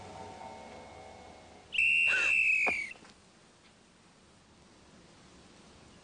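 One loud, shrill whistle blast about two seconds in, lasting about a second and dropping slightly in pitch as it ends. It follows sustained steady tones that fade away.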